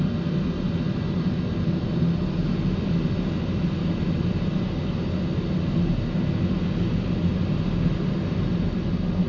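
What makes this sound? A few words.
helicopter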